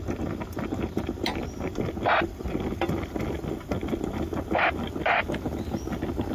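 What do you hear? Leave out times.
Stovetop coffee percolator on an electric hot plate, percolating.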